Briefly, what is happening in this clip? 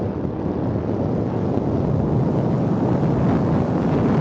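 Steady rumble of a car driving along a narrow paved road: engine and tyre noise, with wind buffeting the microphone.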